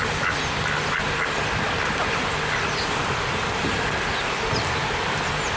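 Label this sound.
duck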